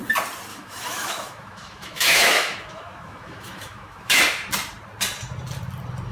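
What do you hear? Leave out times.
Packing tape pulled off a hand tape dispenser in two loud, screechy pulls while a cardboard box is taped shut, with smaller scrapes and rustles of the cardboard between them.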